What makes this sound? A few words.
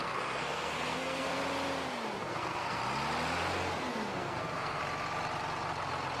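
tractor engine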